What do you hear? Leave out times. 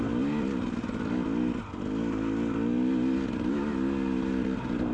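Dirt bike engine being ridden, its pitch rising and falling over and over with the throttle.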